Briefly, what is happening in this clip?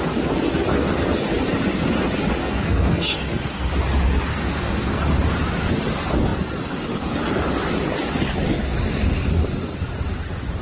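Road traffic passing on a multi-lane road, tyre and engine noise swelling and fading as vehicles go by, with wind rumbling on the microphone.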